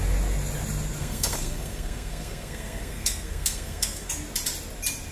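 Caged white-rumped shamas making sharp, irregular ticks, about seven over four seconds. A low hum underneath fades away over the first two seconds.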